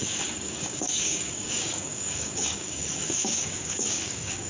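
A hand rubbing and mixing dry ragi flour with chopped drumstick leaves in a steel bowl: faint rustling with a few light taps, over a steady high-pitched insect-like drone.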